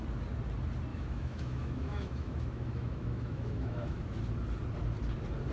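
Steady low background rumble, with faint voices behind it.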